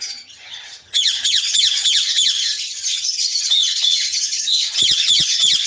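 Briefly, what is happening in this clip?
A crowd of Indian ringneck parakeets in a breeding aviary chirping and screeching.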